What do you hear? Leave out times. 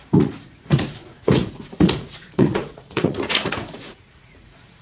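Footsteps climbing stairs.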